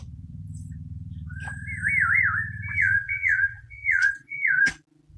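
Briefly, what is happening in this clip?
A high, pure whistle-like tone that warbles quickly up and down several times.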